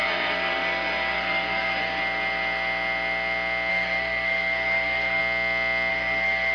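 Steady electric hum and buzz with several held high tones, the amplifier hum and feedback left ringing as a noise-punk track ends. It holds level and pitch without change.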